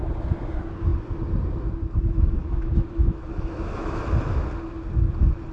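Wind buffeting the microphone over small waves washing on a beach, with a wave swelling up about three and a half seconds in. A steady low hum sits under it.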